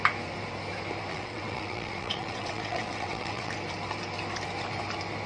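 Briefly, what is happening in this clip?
Paint thinner pouring from a plastic jug into a plastic measuring cup, over a steady low hum.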